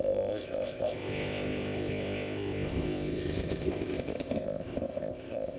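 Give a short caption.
Dirt bike engine revving up and dropping back over and over as the rider works the throttle through tight woods.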